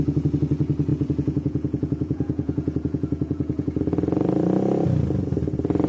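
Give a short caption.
A Suzuki Satria FU 150's single-cylinder four-stroke engine, fitted with a PE28 carburettor, a BRT CDI and an aftermarket Lonerider exhaust.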